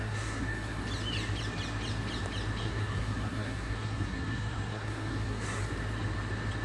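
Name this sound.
crow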